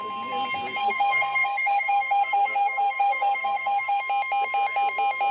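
NOAA weather radio sounding an alert: the steady 1050 Hz Warning Alarm Tone that comes before a National Weather Service warning message, joined about half a second in by the receiver's own loud beeping alarm at about three or four beeps a second.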